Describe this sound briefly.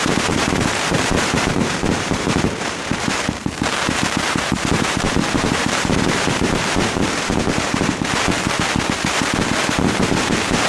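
Consumer firework battery firing.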